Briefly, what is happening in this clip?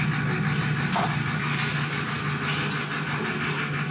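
Steady mechanical hum with a fast, even pulsing, broken by a couple of sharp clicks.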